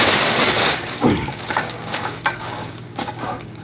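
A clear cellophane gift bag crinkling loudly as it is handled around a basket, then dying down to a few short crackles about halfway in.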